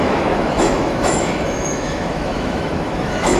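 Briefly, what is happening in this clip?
Oka metro train pulling into the station and braking to a stop, its running rumble loud.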